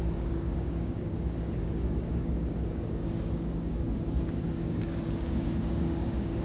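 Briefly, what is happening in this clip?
A ship's diesel engine droning at one unchanging pitch over a steady low rumble.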